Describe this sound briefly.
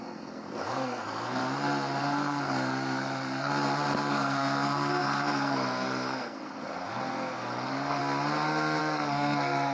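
Two-stroke chainsaw cutting through fallen tree limbs: the engine idles, revs up and runs under load with its pitch wavering as the chain bites into the wood.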